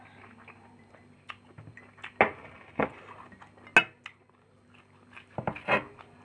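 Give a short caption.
A person eating rice and fried fish by hand: chewing and mouth sounds with scattered sharp clicks and knocks of fingers and food against a ceramic plate and dishes.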